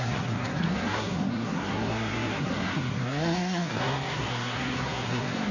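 Dirt bike engines revving up and down over and over, a Yamaha YZ close by among them, their pitches rising and falling and overlapping.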